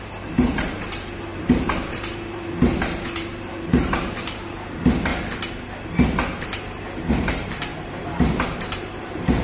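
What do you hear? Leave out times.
Automatic PVC sheet hot stamping machine cycling.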